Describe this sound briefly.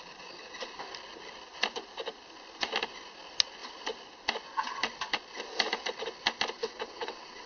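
Handling noise.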